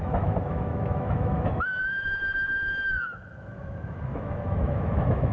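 Small steam tank locomotive rolling past with its coaches, sounding one steady whistle blast about two seconds in that lasts about a second and a half and sags slightly in pitch as it cuts off.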